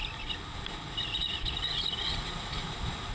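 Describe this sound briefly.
Motorcycle riding in city traffic, heard from the bike: engine running with a steady whine over wind and road noise.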